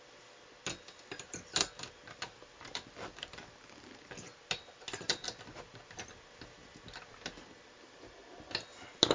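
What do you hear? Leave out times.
Scattered light metal clicks and taps from a hand socket driver turning the aluminium nuts that clamp a heatsink onto a CPU. The socket fits with a bit of play, so it rattles on the nuts.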